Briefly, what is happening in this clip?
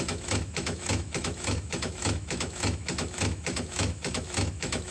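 Air-driven exerciser machine cycling the action of an M2 .50-caliber machine gun.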